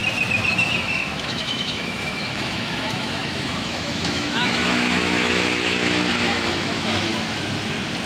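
A motor vehicle's engine runs up louder for about two seconds, starting a little under four and a half seconds in, over steady background voices and street noise. A few short, sharp sounds come near the start.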